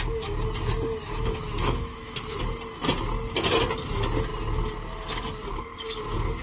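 JCB 3DX backhoe loader working: its diesel engine runs with a low rumble and a steady whine, under scattered metallic knocks and short high squeals near the start and about six seconds in. A brief rush of noise comes a little past halfway.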